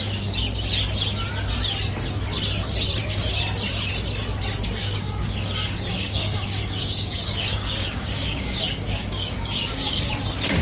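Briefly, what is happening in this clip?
Many small birds chirping busily, with a steady low hum underneath.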